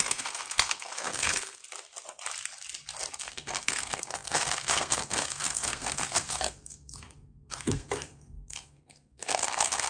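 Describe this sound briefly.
Small plastic zip bags crinkling as they are handled, opened and emptied of beads and charms, in three long stretches of crackling separated by pauses.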